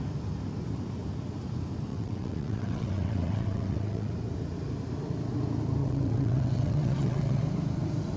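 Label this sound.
traffic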